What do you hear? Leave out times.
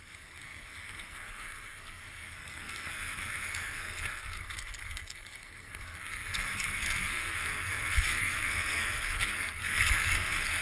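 Wind buffeting a helmet-mounted camera during a fast mountain-bike descent, over the hiss of tyres rolling on a packed dirt and gravel trail, with sudden thumps from bumps.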